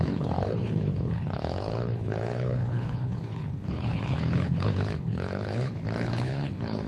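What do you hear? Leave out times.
Several dirt bike engines revving unevenly under load as the bikes climb a steep, muddy slope, their pitch rising and falling with the throttle.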